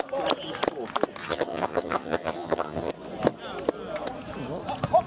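Men's voices calling and shouting on an outdoor football pitch, with scattered sharp claps or knocks. It is louder for the first moment, then drops to a quieter stretch of short calls.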